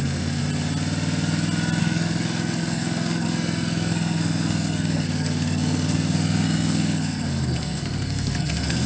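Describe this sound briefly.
Ford F-150's 5.8-litre 351 Windsor V8 being cold-started in deep cold on a jump pack after sitting for weeks with a dead battery: it is cranked in three bursts with two short pauses.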